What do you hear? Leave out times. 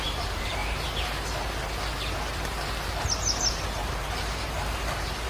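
Birdsong over a steady background hiss.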